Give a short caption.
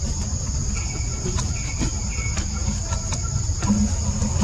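Tropical forest ambience: a steady high insect drone.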